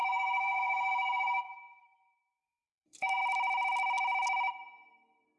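Telephone bell ringing twice, each ring about a second and a half long with a short fade after it. Faint clicks sound during the second ring.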